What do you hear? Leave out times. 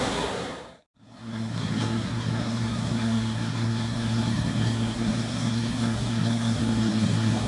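ROPA self-propelled sugar beet harvester working a row, its diesel engine and lifting machinery running as a continuous drone.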